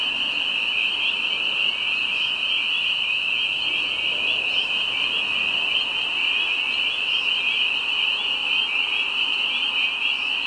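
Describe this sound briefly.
Dense chorus of spring peepers: many high, short, rising peeps overlapping into one continuous, even chorus.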